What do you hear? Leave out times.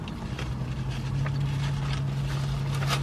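Steady low hum inside a parked car with its engine running.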